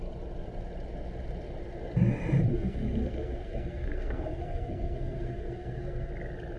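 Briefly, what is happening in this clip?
Underwater sound heard through a scuba diver's head-mounted GoPro.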